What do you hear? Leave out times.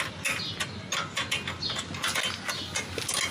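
Hand tools working on a small single-cylinder engine: irregular clicking of a ratchet wrench and taps of metal on metal.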